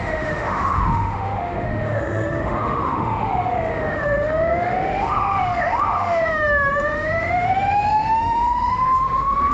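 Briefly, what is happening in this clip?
An emergency vehicle's siren wailing over city street traffic.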